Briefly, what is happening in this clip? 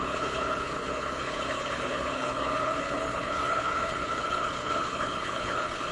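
ATV engine and drivetrain running steadily while riding along at an even pace, a steady whine over the engine noise.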